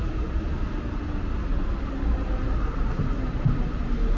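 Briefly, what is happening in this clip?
City street traffic going by: a steady, deep rumble of passing vehicles.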